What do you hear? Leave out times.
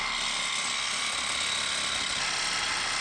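Corded reciprocating saw with a Diablo blade cutting through a control arm bolt rusted solid into its bushing. After some light clicks as it is set in place.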